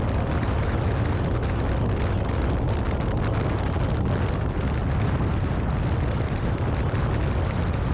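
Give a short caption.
Jet ski running at high speed, around 40 mph, its engine and hull noise on the water mixed with loud, steady wind buffeting on the microphone.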